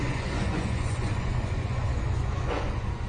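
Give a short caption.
Steady low rumbling background noise.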